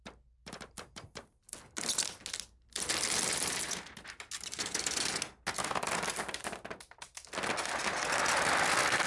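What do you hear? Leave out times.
Protective plastic film being peeled off a TV screen. It starts with a few faint separate crackles.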